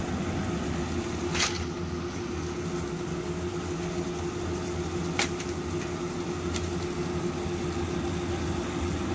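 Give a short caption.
Steady hum of a laser cutter's fume-exhaust blower running, with a few light clacks as cut MDF parts are lifted off the honeycomb cutting bed.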